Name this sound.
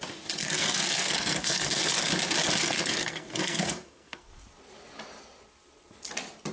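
cardboard box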